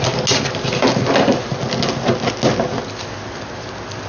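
Polyester-polypropylene fabric mesh rustling softly as hands pinch and gather it into a ruffle, with a few light ticks and crinkles in the first three seconds, then quieter.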